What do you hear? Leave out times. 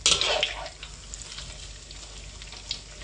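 Batter-coated tempe slices frying in hot oil in a wok: a steady faint sizzle with small crackles.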